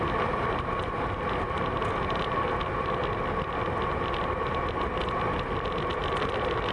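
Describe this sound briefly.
Steady wind noise and road rumble on a GoPro Hero 3's microphone as a road bike rolls along.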